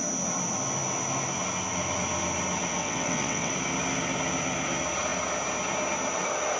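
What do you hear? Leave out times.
Lathe spindle running while a long twist drill bores into the spinning metal workpiece.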